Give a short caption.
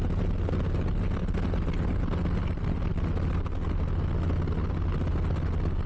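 Harley-Davidson Low Rider S's Milwaukee-Eight 117 V-twin running through Cobra RPT slip-on exhausts, loud and low at a steady, even speed.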